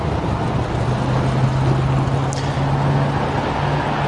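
A vehicle engine idling steadily: an even low hum over outdoor street noise.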